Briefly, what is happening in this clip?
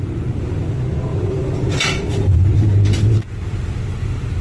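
Steady low rumble with handling noise from resin 3D printer parts.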